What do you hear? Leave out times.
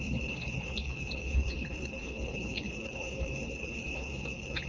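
Steady high-pitched chorus of night insects, with scattered clicks and crunches from a Virginia opossum eating dry food out of a bowl.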